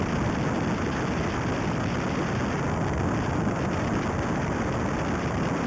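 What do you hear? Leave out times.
Mitsubishi Lancer Evo III rally car driving fast on gravel: its turbocharged four-cylinder engine running under a steady rush of wind and gravel noise on the car-mounted camera's microphone.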